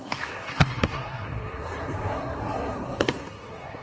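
Aerial firework shells bursting: several sharp bangs, the loudest just under a second in and again a little past three seconds.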